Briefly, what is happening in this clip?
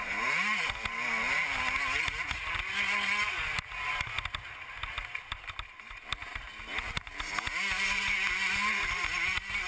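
Dirt bike engine on a motocross track, heard from on the bike, revving up and easing off over and over as it is ridden through the bumps and gears. Wind rush and jolts from the rough ground run through it.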